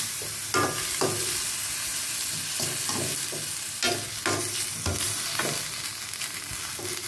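Pork, chilli and lemongrass sizzling in a little water in a non-stick wok while a spoon stirs them, with a steady hiss and about half a dozen sharp knocks and scrapes of the spoon against the pan.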